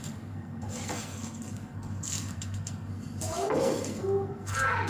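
Metal tongs dropping crisp fried bread pieces into a glass bowl: light crunchy rattles and clicks, with the loudest clatter a little before four seconds in.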